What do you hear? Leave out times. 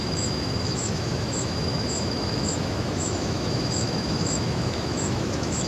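Insects chirring: a high, steady trill in long repeated phrases broken by short pauses, with a fainter, higher ticking keeping an even beat alongside.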